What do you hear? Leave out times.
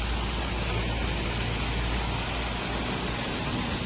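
Muddy rain runoff gushing into a roadside drain grate, with sharp splashes as a hand clears debris from the grate's slots.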